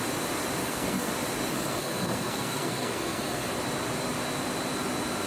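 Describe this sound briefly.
Steady running noise of a Zhongyun ZC-300H corrugated pipe extrusion line in operation.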